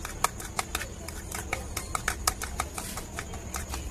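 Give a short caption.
A metal spoon stirring a thick cream mixture in a small plastic bowl, making faint, quick, irregular clicks and taps as it scrapes against the bowl.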